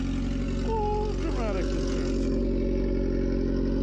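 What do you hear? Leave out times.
Stunt motorcycle engine idling steadily while it warms up on a frosty morning, its exhaust steaming.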